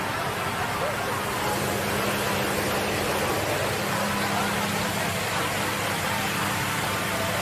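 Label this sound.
crowd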